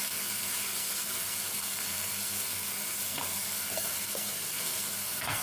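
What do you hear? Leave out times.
Oil sizzling steadily in a pot of frying onion, ginger-garlic paste and tomato paste, with a few short knocks as the pot is stirred with a wooden spoon.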